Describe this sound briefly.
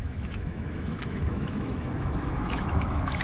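Hands and bare feet squelching and sloshing through wet mud and shallow muddy water while groping for fish, with scattered short wet slaps and clicks over a low steady rumble.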